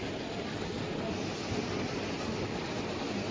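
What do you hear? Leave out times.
Automatic stator lacing machine and the surrounding factory machinery running: a loud, steady mechanical din.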